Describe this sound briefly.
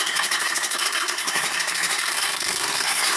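Honda BF2 2 hp air-cooled single-cylinder four-stroke outboard motor running steadily in a water test barrel, its propeller churning the water.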